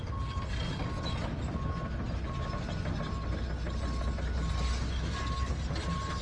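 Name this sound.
backup alarm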